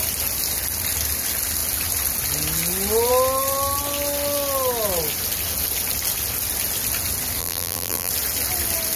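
Thin stream of water run-off falling from a rock overhang and splattering below, a steady hiss like rain. About two and a half seconds in, a long drawn-out voice rises and falls for about three seconds.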